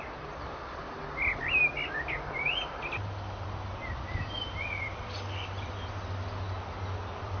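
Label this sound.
birds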